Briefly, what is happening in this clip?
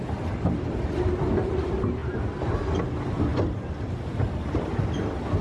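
Pedal-powered flamingo paddle boat being pedalled and steered: a steady mechanical rattle of the pedal drive, with many small irregular clicks and knocks.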